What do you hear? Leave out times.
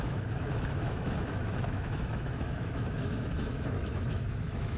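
Steady wind rush over the camera microphone and tyre noise from a road bike riding at about 45 km/h.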